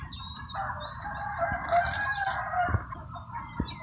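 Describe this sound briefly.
Rooster crowing.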